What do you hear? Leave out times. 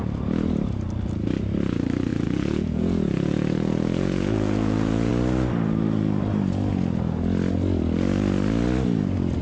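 Single-cylinder dirt bike engine pulling up a rough trail, its pitch rising and falling again and again with the throttle, with knocks and rattles from the bike going over rocks and ruts.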